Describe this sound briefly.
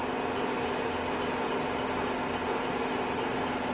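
Clausing Colchester 21-inch gap-bed lathe running under power: its 12.5 hp three-phase motor and geared headstock give a steady hum with a constant low tone.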